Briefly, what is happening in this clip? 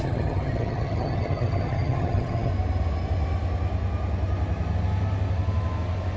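Diesel locomotive running under power, a heavy low engine drone that swells and eases, with a faint whine slowly rising in pitch as it gathers speed.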